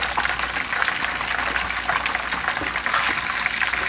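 Breaded chicken fried steaks sizzling and crackling steadily in hot frying oil in a skillet.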